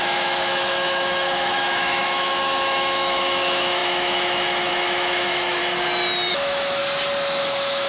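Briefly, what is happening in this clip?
CNC router's electric spindle spinning up to speed and running with a steady high whine.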